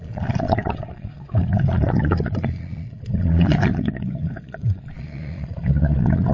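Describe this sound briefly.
Water noise recorded underwater.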